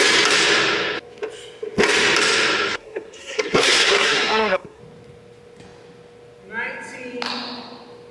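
Footballs flying in a catching drill: three sharp thumps about two seconds apart, each followed by about a second of loud hiss. A brief voice comes near the end.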